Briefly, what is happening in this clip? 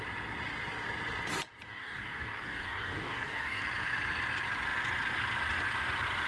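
Steady mechanical running sound from model diesel locomotives.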